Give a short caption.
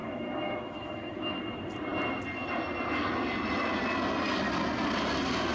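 F-16 fighter jet flying past.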